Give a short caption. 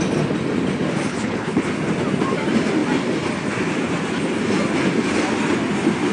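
Freight train of hopper cars rolling past: a steady rumble of steel wheels on the rails, with scattered clicks as the cars go by.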